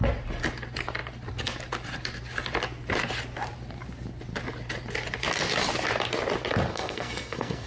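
Light, irregular clicks and taps of hard plastic as kittens paw and nose at a plastic treat-puzzle toy, knocking its pegs and clear treat cups, with a stretch of rustling and crinkling about five seconds in.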